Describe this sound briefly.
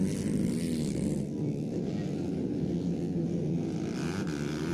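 Several modified underbone race motorcycles revving hard, engines rising and falling in pitch over one another as the riders open and close the throttle.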